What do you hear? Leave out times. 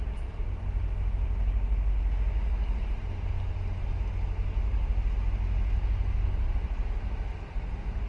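Low, steady rumble of a large container ship's engines and exhaust as it passes close by.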